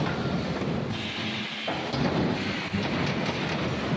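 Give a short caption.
EPS 3D wire mesh panel welding machine running.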